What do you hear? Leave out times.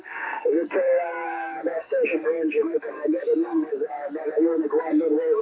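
A voice coming over single-sideband radio from a Xiegu G90 HF transceiver's speaker: another station's operator talking, with the thin, narrow sound of SSB radio audio.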